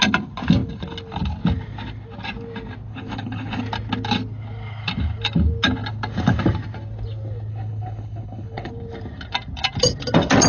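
A nut driver loosening the bolts on a cable line extender's aluminium housing: a string of light metallic ticks and clicks, then loud metal clanks and clatter near the end as the housing halves are pulled apart.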